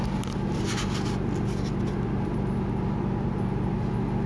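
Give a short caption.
Steady low hum of a kitchen's room tone.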